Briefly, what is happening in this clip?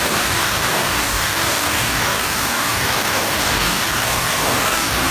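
Steady rushing splash of a pool fountain's water jet falling into a swimming pool.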